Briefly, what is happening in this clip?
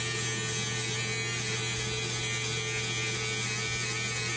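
Electric hair clippers running with a steady hum while trimming hair at the back of the neck and around the ear.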